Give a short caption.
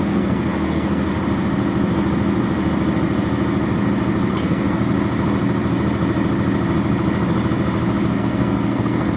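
Cummins ISC inline-six diesel engine of a 1999 NovaBus RTS transit bus, heard from on board, running steadily at an unchanging pitch as at idle.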